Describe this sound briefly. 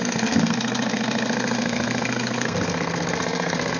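Small DC motor switched on, running steadily as it drives the rig's syringe pump.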